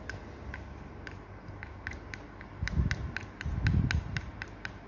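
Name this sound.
scissors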